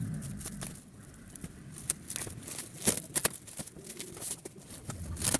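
Clear plastic packaging crinkling and rustling as it is handled, with irregular sharp crackles, a few louder ones about three seconds in and again near the end.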